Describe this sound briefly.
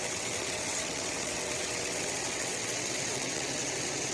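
Tractor engine running steadily, powering a wheat thresher, with the thresher's noise over the engine's low hum.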